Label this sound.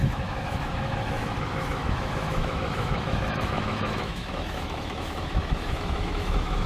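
vehicle engine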